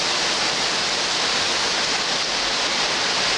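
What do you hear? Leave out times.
Heavy rain pouring steadily onto leafy trees: a dense, even hiss with no letup.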